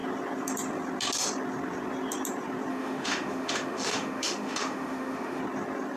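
Computer keyboard keys tapped in short, irregular runs of keystrokes while text is typed into a web form, over a faint steady hum.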